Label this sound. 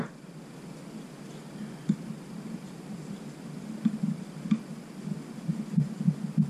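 metal tapping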